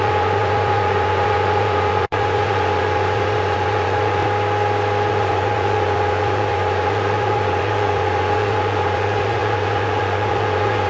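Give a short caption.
An engine running at a steady speed, a drone that holds one unchanging pitch.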